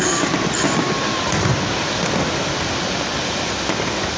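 Aerial fireworks shells bursting at a distance: a string of sharp bangs, several close together in the first second and a half, then single ones a little over two seconds and about four seconds in, over a steady rushing background noise.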